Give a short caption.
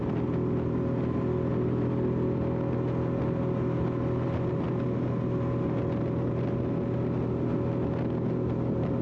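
1998 Honda VT1100 Shadow Ace Tourer's V-twin engine running at a steady cruise, its pitch drifting slightly up and down, under heavy wind rush on a chest-mounted camera microphone.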